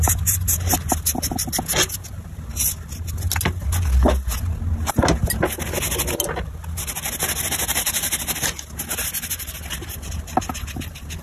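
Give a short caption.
Brass screwdriver shafts being hand-sanded and rubbed with a cloth.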